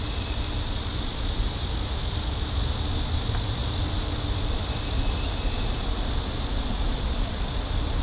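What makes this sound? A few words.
insects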